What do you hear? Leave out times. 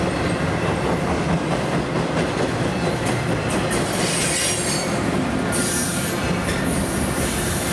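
Intermodal freight train cars rolling past close by, with wheels rumbling and clacking on the rails.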